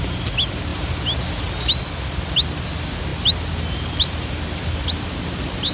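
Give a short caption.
Stripe-throated bulbul nestling begging at the nest.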